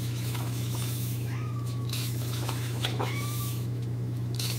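Pages of a paperback activity book being handled and turned, with soft paper rustles over a steady low hum. A few short, faint squeaky glides are heard, about two and three seconds in.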